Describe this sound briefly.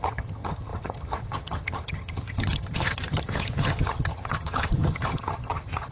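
Young rabbits chewing leafy greens: a dense run of small crisp crunches and clicks.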